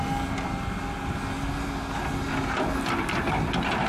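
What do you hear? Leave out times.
Diesel engines of a dump truck and a CAT 320D excavator running at work while the truck tips a load of soil. There is a steady whine over the engine noise and many sharp knocks and clatters throughout.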